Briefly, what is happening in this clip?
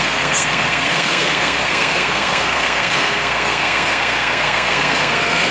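A machine running steadily, a loud, even, engine-like noise that does not change.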